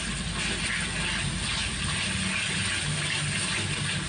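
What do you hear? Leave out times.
Ground spice paste sizzling as it fries in a wok.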